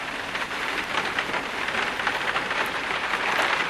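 A steady, quiet hiss made of many fine crackles.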